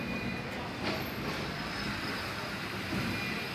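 Double-decker electric tram running along its street rails: a steady rumble and rattle of the wheels and car body, with one sharp clack about half a second in.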